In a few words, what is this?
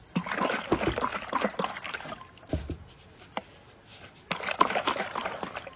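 glaze jar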